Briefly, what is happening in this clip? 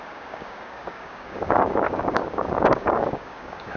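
Irregular bursts of rustling, buffeting noise on the camera's microphone over a steady background hiss.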